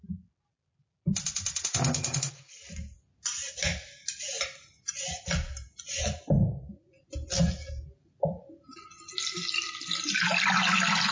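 A quick run of even clicks. Then about a dozen short scraping strokes of a handheld vegetable peeler stripping a carrot on a wooden cutting board. Near the end, water pours steadily into a stainless steel saucepan.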